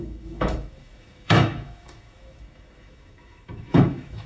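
Wooden knocks and thuds as a Singer treadle sewing machine is folded away into its cabinet and the hinged wooden top closed: three thuds, the loudest about one and a half seconds in.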